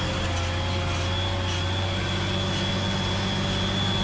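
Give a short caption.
Tractor engine running steadily under load while pulling a field harrow, heard from inside the cab, with a steady high-pitched whine over the deep engine drone.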